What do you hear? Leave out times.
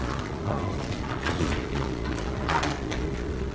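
A steady low hum with faint voices murmuring over it.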